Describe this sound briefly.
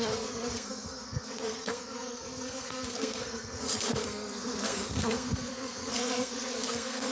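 Honeybees humming steadily around their hive entrances, the even drone of many bees in flight. It comes from strong colonies in full flight, ready for the black locust nectar flow. A few brief louder moments stand out.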